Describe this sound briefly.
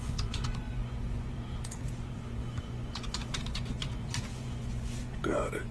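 Typing on a computer keyboard: irregular, scattered key clicks over a steady low hum.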